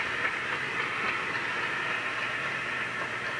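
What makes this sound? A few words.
audience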